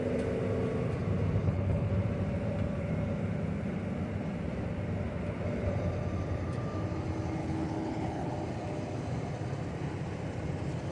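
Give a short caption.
Ford F450 truck engine and road noise heard inside the cab while driving, the engine pulling under load as revs climb with the truck accelerating.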